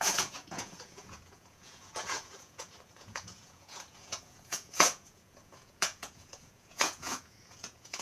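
Clear plastic blister packaging of a Hot Wheels car crackling and clicking in irregular sharp crinkles as hands work at prying it open. The pack is stiff and hard to open.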